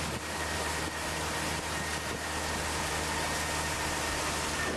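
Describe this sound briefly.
Strong wind buffeting the microphone over choppy water, with the steady low hum of a motorboat engine underneath.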